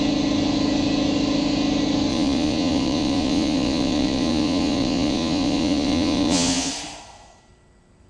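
Hot-air plastic welder blowing compressed air through its heated nozzle: a steady loud rush of air with a low hum under it. About six and a half seconds in it swells briefly, then dies away within a second.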